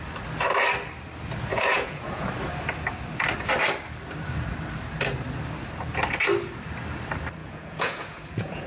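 Steel scribe scratching along sheet-metal body panels in a series of short strokes, roughly one a second, scoring the final cut line where the replacement panel overlaps the old one.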